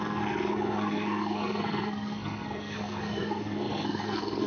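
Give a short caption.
HAL Dhruv helicopter's twin turbine engines and main rotor running at close range, a steady turbine whine over the rotor drone, as it lifts off and hovers.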